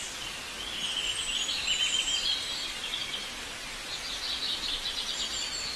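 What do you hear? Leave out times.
Several wild birds calling in bush: a mix of high chirps, quick whistled sweeps and short trills that come and go, over a faint steady hiss.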